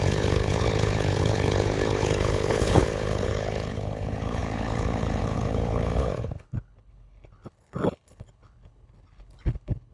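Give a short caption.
Gas chainsaw cutting into a live oak trunk.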